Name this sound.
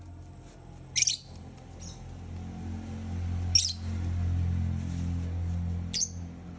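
lovebird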